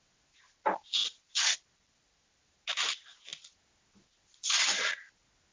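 A man's hard, breathy exhalations while straining through resistance-band leg presses: a series of short puffs at uneven intervals, with a longer push of breath about four and a half seconds in.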